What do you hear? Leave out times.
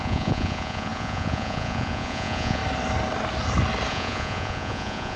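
Rescue helicopter running, a steady engine drone with a constant high two-note whine and a pulsing rumble, over rough sea and wind on the microphone.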